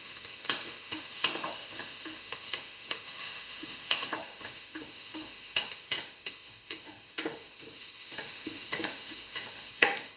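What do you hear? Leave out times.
Sliced onions frying in oil in a stainless steel pan with a steady sizzle.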